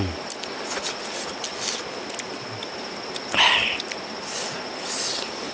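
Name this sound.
human voice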